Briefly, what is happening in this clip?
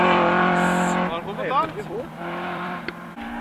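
Rally car engine running hard at high revs and changing pitch through gear changes and lifts, with tyre noise.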